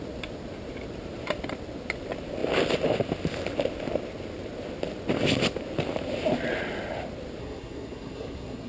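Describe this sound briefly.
Knife shaving and scraping a stick for fire tinder.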